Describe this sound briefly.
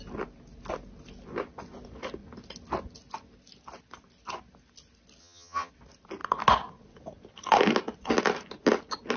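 Close-up biting and chewing of pieces of edible chalk: a run of crisp, dry crunches and chewing clicks.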